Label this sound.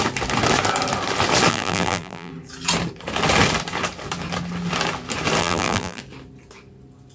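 chip bag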